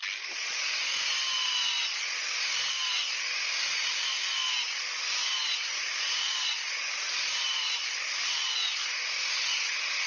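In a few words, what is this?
angle grinder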